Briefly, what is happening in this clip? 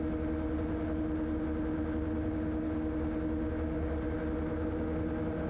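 Ultralight gyroplane's engine running steadily in flight. It is a constant loud drone with one strong steady tone that holds at the same pitch throughout.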